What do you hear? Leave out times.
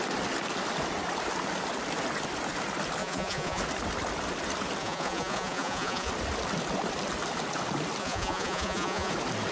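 Stream water rushing steadily, a continuous noise of running water.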